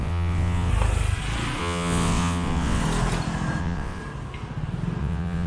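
Motorcycle engine running with street noise. Its low drone is loudest about a second in and drops away soon after.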